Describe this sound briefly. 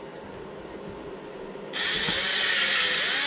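Small cordless impact driver spinning screws into an RC car chassis's motor mount.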